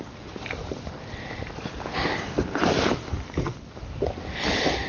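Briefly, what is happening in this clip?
A hooked carp being played in and landed: irregular rustles, knocks and splashes of the angler's handling and the landing net going into the water, in uneven bursts.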